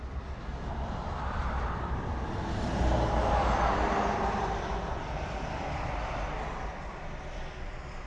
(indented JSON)
{
  "title": "A14, Lithuania, railway bridge over highway",
  "date": "2020-02-17 14:00:00",
  "description": "abandoned railway bridge over highway. omni mics and LOM geophone",
  "latitude": "55.46",
  "longitude": "25.57",
  "altitude": "127",
  "timezone": "Europe/Vilnius"
}